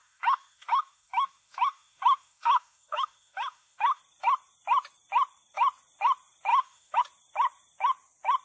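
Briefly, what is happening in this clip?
White-breasted waterhen calling.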